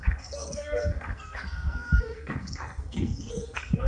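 Basketball shoes squeaking in short, high squeals on the hardwood gym floor, over scattered thuds from play on the court.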